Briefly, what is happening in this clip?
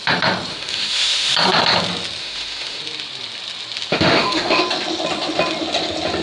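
Chopped onions sizzling in melted margarine and coconut oil in a wok, stirred with a wooden spatula.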